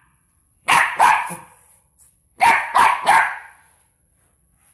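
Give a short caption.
West Highland white terrier puppy barking in quick runs of two to four sharp barks, with short silent pauses between runs.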